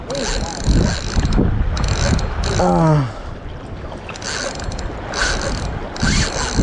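Fishing reel being worked in short bursts, a mechanical ratcheting whir that starts and stops every half second or so.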